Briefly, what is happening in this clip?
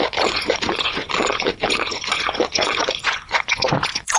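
Close-miked chewing and biting of spicy boiled seafood: scallops, octopus and enoki mushrooms. It makes a fast, dense run of small wet clicks and crackles, with brief pauses and a few sharper clicks.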